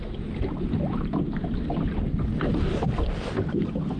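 Small waves lapping against a fishing boat's hull, with wind on the microphone and light clicks and knocks of a fishing rod and reel being handled, most of them after about two and a half seconds.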